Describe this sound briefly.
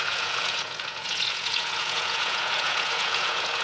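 Bakwan sayur (cabbage-and-carrot fritter batter) deep-frying in hot oil in a pan.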